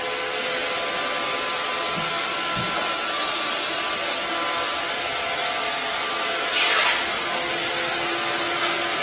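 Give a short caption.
Robot vacuum cleaner running steadily: a whirring motor and brush noise with a few faint steady whine tones.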